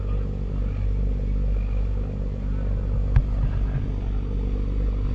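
Boat engine running steadily at cruising speed, a low drone with the rush of wake water and wind over it. A single sharp knock sounds about three seconds in.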